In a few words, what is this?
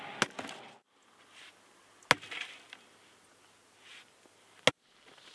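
knock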